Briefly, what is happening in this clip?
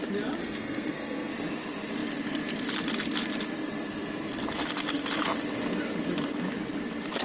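A chef's knife cutting pizza dough and parchment paper on a wooden cutting board, with the paper rustling. There are a few sharp knocks of the blade on the board.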